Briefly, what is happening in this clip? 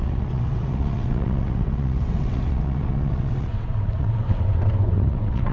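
Fishing boat's engine running steadily.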